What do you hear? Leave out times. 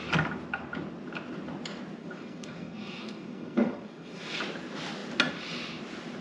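Light metal clicks and a few small knocks.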